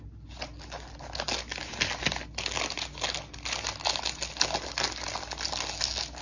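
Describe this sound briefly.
A packet wrapper of Lemona vitamin C stick sachets crinkling and tearing as it is opened by hand.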